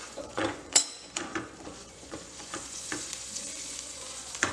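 Butter sizzling on a hot tawa as halved pav rolls are pressed down into it, with a few short scraping and tapping strokes and a sharp click about a second in.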